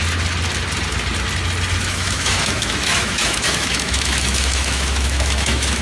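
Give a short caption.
Vegetable flow-wrap packaging machine running: a steady low mechanical hum with irregular clicks and clacks from its moving parts.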